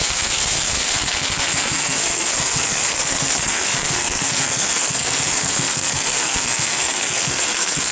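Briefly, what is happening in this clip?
Long strings of Chinese firecrackers going off in a rapid, continuous crackle of small bangs.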